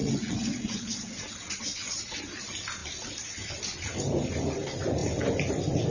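Steady rain hiss during a thunderstorm, with a few drops ticking close by. A low rumble of distant thunder swells and fades in the second half.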